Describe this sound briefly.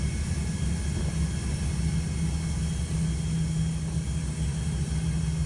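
Moving freight train heard from aboard one of its cars: a steady, loud rumble of wheels and car body on the rails.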